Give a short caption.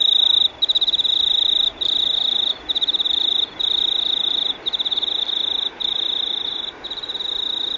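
A cricket singing.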